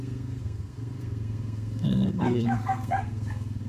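A dog barking several times in quick succession about halfway through, over a steady low motor hum.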